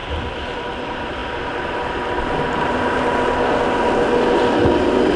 Sound effects > Vehicles
Tram00085968TramPassingBy
tram, vehicle, winter, transportation, city, field-recording, tramway